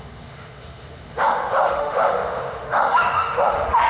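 A pit bull barking repeatedly, starting about one and a half seconds in, a quick run of barks and yips.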